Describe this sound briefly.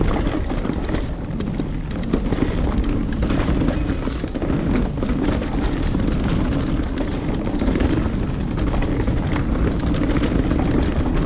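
A mountain bike rolling down a dirt trail, heard through a GoPro's microphone.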